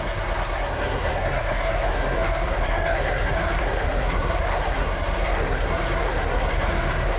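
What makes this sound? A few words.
van engine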